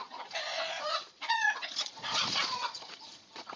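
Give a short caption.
Chickens clucking, with many short clicks and knocks mixed in.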